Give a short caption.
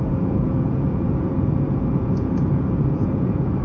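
Steady cabin noise inside a Boeing 737-9 MAX after takeoff: the drone of its CFM LEAP-1B engines and the airflow, with a steady hum over it and a few faint ticks.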